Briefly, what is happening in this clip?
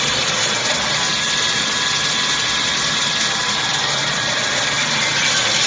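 Toilet-roll cutting machine running.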